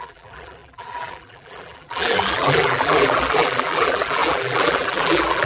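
Small twin brushed-motor RC truck: its motors give short whining blips, then about two seconds in it goes to full throttle for roughly four seconds. The loud, hissing rumble of the motors and tyres on the corrugated walls of a culvert pipe, echoing in the pipe, comes as it runs a full loop around the inside. The noise drops off near the end.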